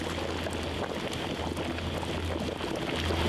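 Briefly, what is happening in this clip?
Large aluminium stockpots of anchovy broth boiling hard over gas burners.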